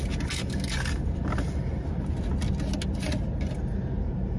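A steady low rumble of an idling car, with scattered light clicks and rustles as Korean corn dogs are taken out of their takeout box.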